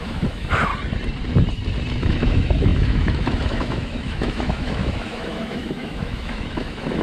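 Mountain bike riding fast down a dirt singletrack: wind buffeting the camera microphone over a steady rumble of tyres on dirt, with frequent knocks and rattles as the bike hits bumps.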